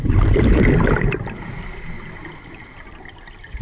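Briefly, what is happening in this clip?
Scuba regulator exhaust.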